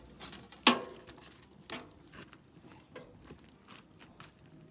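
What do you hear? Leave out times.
Wood fire crackling in a barrel grill.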